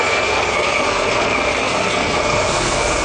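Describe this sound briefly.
Diesel engines of a V180 diesel locomotive idling at standstill: a steady, unchanging running with a constant high whine over it.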